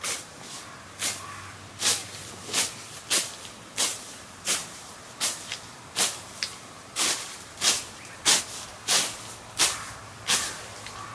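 Hand sickle cutting weeds and grass: a steady run of short swishing cuts, about one and a half a second, which stop near the end.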